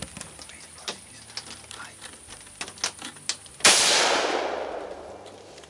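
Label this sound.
gunshot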